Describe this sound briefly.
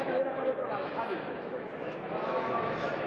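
Indistinct voices of several people talking and calling out at once, an unbroken background chatter with no single clear speaker.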